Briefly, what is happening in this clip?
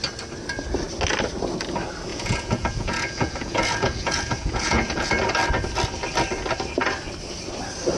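Irregular metallic clicking and rattling of boat-trailer hitch hardware (coupler and hitch cable) being worked by hand at a car's hitch ball.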